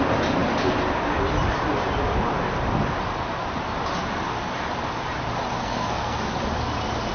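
Steady road-traffic noise, a continuous low rumble and hiss, with a low hum that comes up in the second half.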